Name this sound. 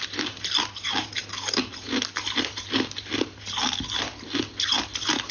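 ice eating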